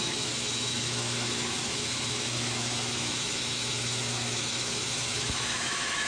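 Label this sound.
belt grinder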